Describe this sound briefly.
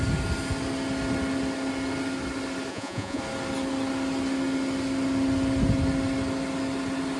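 Autec car wash machinery running: a steady multi-tone hum of motors and pumps while the brushes work on a car.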